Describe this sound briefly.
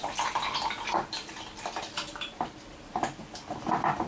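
Hands handling and fitting small plastic parts together: a scatter of light clicks, taps and rustles.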